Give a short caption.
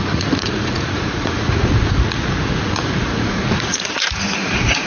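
Scattered light clicks and taps from a handheld key tool's plastic case and buttons as it is handled and pressed.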